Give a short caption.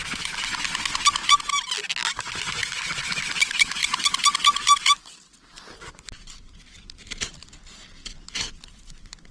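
Hand-drill friction fire.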